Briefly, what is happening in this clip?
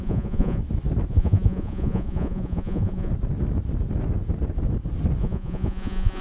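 Oxy-fuel torch flame burning against a steel rod.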